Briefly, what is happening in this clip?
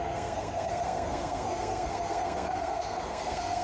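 SMRT Kawasaki–CRRC Sifang C151B metro train running at speed through a tunnel, heard from inside the passenger car: a steady rumble of wheels on rail with a strong mid-pitched hum.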